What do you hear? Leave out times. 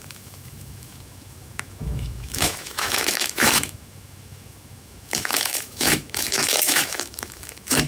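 Hands squeezing and folding a large lump of thick glossy slime: irregular clusters of sticky clicks and pops, with short quiet gaps between squeezes.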